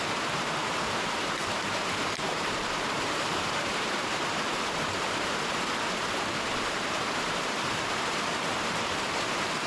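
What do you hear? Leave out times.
A small, fast mountain stream rushing over rocks: a steady, even rush of water.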